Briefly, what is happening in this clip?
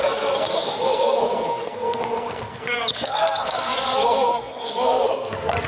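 Basketballs dribbled hard on a hardwood gym floor.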